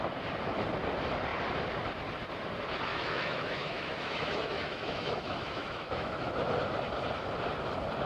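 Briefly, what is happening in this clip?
Boeing 787 Dreamliner's jet engines and airframe rumbling steadily as the airliner rolls out along the runway just after touchdown.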